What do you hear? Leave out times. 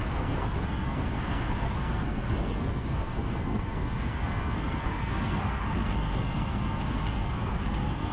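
Steady wind noise buffeting the microphone of a GoPro on a road bike ridden at race speed, with a low rumble of road and tyre noise beneath.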